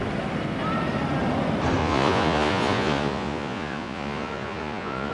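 Thunderhead, a GCI wooden roller coaster, with its train rumbling along the wooden track. The roar swells for about a second midway as the train passes closest.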